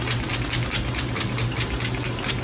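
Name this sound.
spray bottle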